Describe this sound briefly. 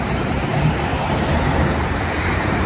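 Steady rumble of city road traffic.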